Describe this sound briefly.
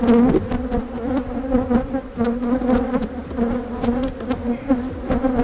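Honeybees buzzing loudly and steadily around an opened hive: a dense, droning hum of many bees flying close to the microphone, from a colony disturbed by having its frames moved. A few light knocks sound here and there as the wooden hive frames are handled.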